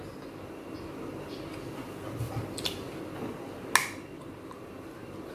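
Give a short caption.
Teeth biting and crunching a tiny baked clay pot.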